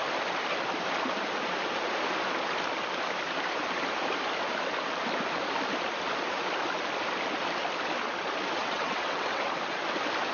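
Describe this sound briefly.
Rocky forest stream running, a steady even rush of water.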